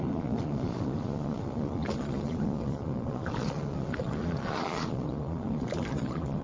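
Small waves lapping steadily, with one short splash about four seconds in as a hooked fish thrashes at the surface.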